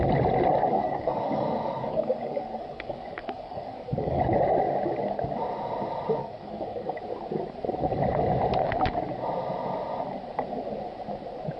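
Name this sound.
scuba bubbles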